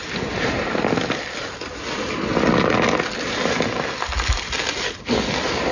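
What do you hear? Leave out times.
Hands scooping and squeezing a pile of crushed dry soap fragments mixed with powder, making a steady crunchy crackle, with louder crunches as handfuls are squeezed and pressed.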